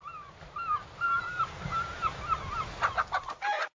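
A bird's short repeated calls, about three or four a second, over a low background rumble, with a louder flurry near the end before the sound cuts off abruptly.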